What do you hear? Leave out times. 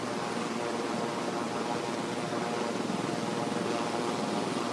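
Steady rush of a waterfall.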